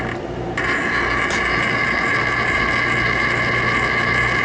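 Small brushed DC motor from an HVAC damper actuator running unloaded on a 12 V battery, a steady whine that drops out briefly near the start and then comes back on, with a single click partway through.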